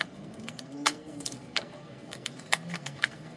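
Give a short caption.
Irregular clicks and clacks of black plastic takeout containers being set down and handled on a table, with light clinks of a metal utensil.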